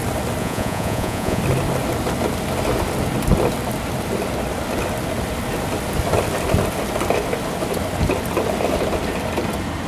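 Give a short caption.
Rain pouring down steadily on pavement, a continuous hiss of splashing water with a few sharper drip taps here and there.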